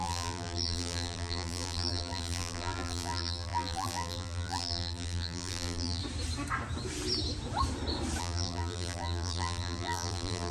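A small bird chirping over and over, short high falling chirps about once every half-second to second, over a steady low hum.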